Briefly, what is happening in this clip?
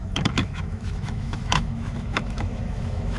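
Plastic interior trim panel being handled and pressed into place at the door opening: scattered light clicks and scrapes.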